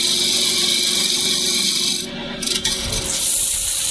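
Wood lathe turning a maple handle: a steady scraping hiss of a tool working the spinning wood over the hum of the lathe, which breaks off about two seconds in. It is followed by a parting tool cutting into the end of the handle.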